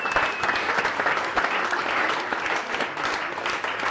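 Audience applauding with dense, steady clapping, and a brief high whistle-like tone about a quarter of a second in.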